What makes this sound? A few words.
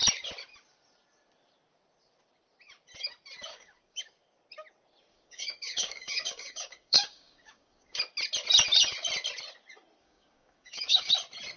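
lorikeet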